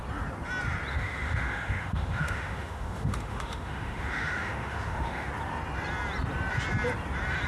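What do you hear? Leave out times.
Birds calling repeatedly, a long run of short calls, over a steady low rumble.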